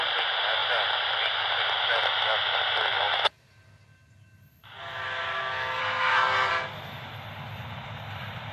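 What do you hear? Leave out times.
Railroad radio scanner giving static and garbled transmissions, broken by a few short gaps.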